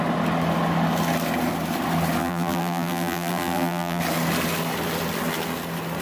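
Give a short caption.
Makita 18V X2 (36V) cordless lawn mower spinning up.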